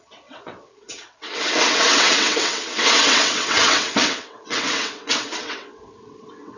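Plastic K'nex rods and connectors being handled and pressed together, rustling and clicking, with one sharp click about four seconds in.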